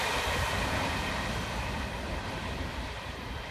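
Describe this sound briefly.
Tail end of a long CSX freight train, container-laden intermodal well cars, rolling past on the rails, its wheel-on-rail noise fading steadily as the train moves away.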